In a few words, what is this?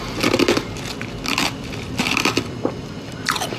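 ice chewing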